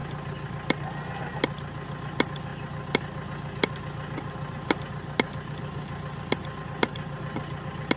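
Hand-lever grease gun being pumped, giving a sharp click about every three-quarters of a second as grease is forced into a grease nipple on a tractor joint. A steady engine idle hums underneath.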